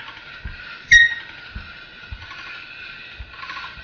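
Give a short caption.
All-metal hand-cranked pasta machine rolling a sheet of egg dough: a steady whir from the rollers and gears.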